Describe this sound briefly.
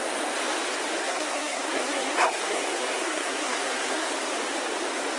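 Steady rush of small waves washing onto a sandy shore.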